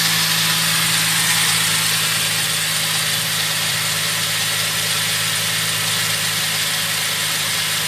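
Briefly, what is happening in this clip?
2005 Holden Commodore's 3.6-litre Alloytec V6 idling steadily, heard close over the open engine bay.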